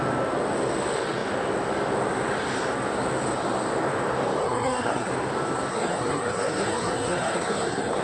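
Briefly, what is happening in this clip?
Steady airport apron noise around a parked Boeing 747-8F freighter during cargo handling: a constant broad drone with a thin high whine over it and a few brief swells of hiss.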